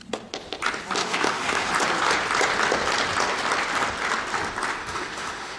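Audience applauding: a few separate claps about half a second in quickly swell into steady applause, which fades near the end.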